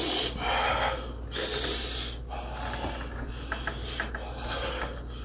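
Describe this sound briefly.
A man breathing hard through his open mouth in pain from the burn of an extremely hot chili chocolate bar: several heavy, breathy exhales.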